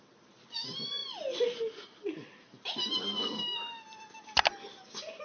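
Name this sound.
dog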